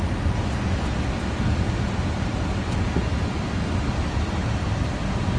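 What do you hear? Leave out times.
Steady flight-deck noise of a Boeing 747-400 on short final approach: an even, low airflow and engine noise with no distinct events.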